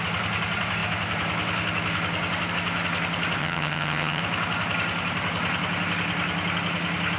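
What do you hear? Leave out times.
Small horizontal single-cylinder diesel engine running steadily with a rapid, even beat, driving a water-well drilling rig's belt and bevel-gear rotary table.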